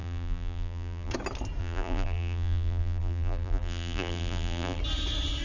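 Glass marble-stoppered (Codd-neck) soda bottles knocking and clinking against each other in an ice box as hands rummage and lift one out, a handful of separate knocks. Under it, a steady low rumble of road traffic that swells in the middle.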